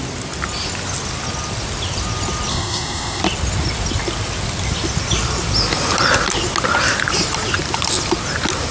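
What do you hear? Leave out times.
Footsteps crunching through dry leaf and bark litter.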